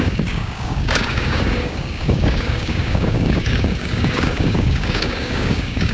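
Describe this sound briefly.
Wind buffeting the action-camera microphone on a descending mountain bike, with tyre noise on a dirt trail and frequent knocks and rattles from the bike over bumps.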